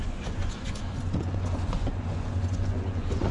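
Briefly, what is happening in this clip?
Boat's outboard motor idling with a steady low hum, with scattered light clicks and knocks of fishing gear and a plastic tackle box being handled.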